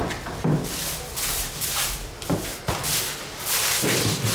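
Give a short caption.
Footsteps on a wooden parquet floor with scattered knocks and scraping as a person moves about a room handling things.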